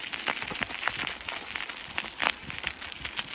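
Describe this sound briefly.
Bicycle tyres crunching through fresh snow.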